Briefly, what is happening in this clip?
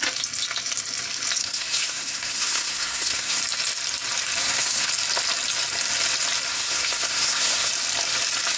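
Starch-and-flour-coated chicken pieces deep-frying in hot oil in a pan.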